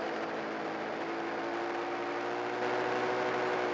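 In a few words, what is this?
snowmobile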